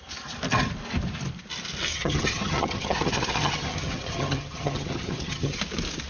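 Old car carpet being pulled up and bunched out of the floor: irregular rustling and scraping with scattered knocks and clicks of handling.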